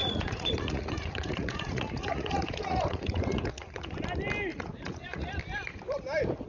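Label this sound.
crowd voices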